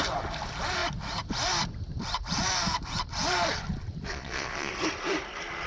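RC boat motor revving in quick short throttle bursts, its pitch sweeping up and down again and again, with brief pauses about two and four seconds in.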